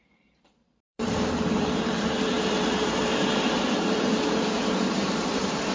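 Two faint clicks in a near-silent room, then, about half a second in, a sudden switch to steady, loud street noise of road traffic.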